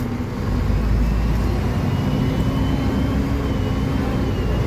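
Mercedes-Benz OM906LA six-cylinder diesel of an O500U city bus heard from inside the cabin, getting louder under load about a second in and then running steadily, with a faint high whine above it.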